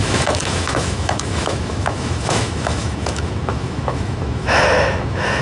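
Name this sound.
clicks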